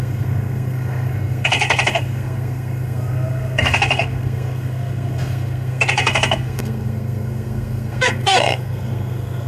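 Tokay gecko calling: short, rapid-pulsed croaks repeated about every two seconds, then near the end a quick two-syllable call falling in pitch, over a steady low hum.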